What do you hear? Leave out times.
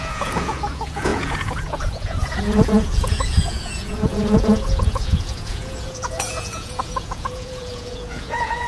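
Domestic chickens clucking, with several sharp louder clucks.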